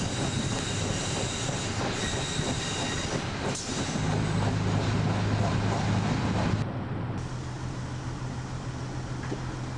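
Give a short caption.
Fiat ALn 668 diesel railcar under way, heard from an open window: its diesel engines run with the pitch stepping up and down, over the noise of the wheels on the rails.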